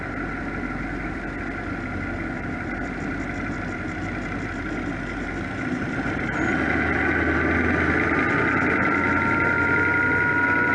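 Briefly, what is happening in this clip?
Offshore powerboat engines running low and steady.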